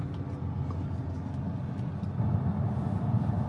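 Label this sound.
car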